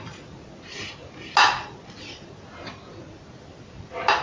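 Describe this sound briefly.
Sharp clinks of an aluminium baking tray and a pastry brush while melted butter is brushed over a sheet of phyllo pastry: two single clinks.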